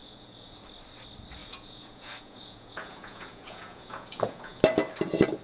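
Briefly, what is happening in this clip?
Kitchen handling sounds.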